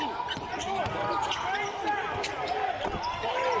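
Basketball dribbled on a hardwood court during live play, with repeated bounces and sneakers squeaking.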